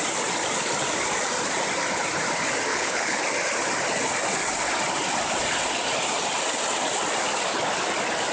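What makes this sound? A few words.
waterfall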